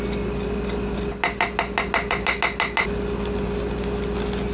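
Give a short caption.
Loose-leaf tea being scooped with a wooden spoon from a glass jar onto a wooden tray.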